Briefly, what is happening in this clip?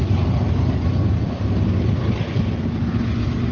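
Union Pacific diesel locomotive, pushing at the rear of a freight train as distributed power, running with a steady low drone over the rumble of rolling freight cars, fading as the train moves away.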